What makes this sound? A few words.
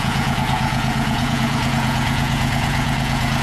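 motorcycle engine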